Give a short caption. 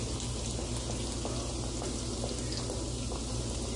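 Biscuit-dough-wrapped Oreos deep-frying in canola oil.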